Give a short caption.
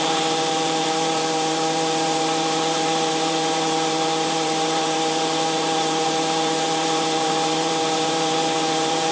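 Piston engine and propeller of an aerobatic biplane droning steadily in climbing flight, heard from the open cockpit with a hiss over it.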